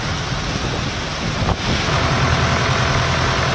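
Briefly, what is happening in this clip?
Heavy rain falling.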